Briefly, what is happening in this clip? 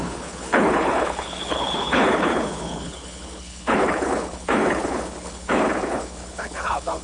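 A gun battle: about twenty gunshots in irregular clusters, each with a short echoing tail.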